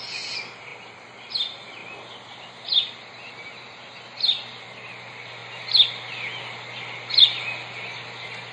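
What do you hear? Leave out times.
Bird calls from an eagle nest-cam stream played through a laptop speaker.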